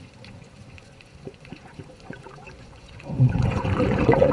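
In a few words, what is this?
scuba regulator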